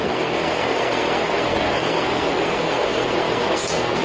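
Steady roaring hiss of a propane melting furnace's burner, with a brief sharp metallic scrape or clink about four seconds in.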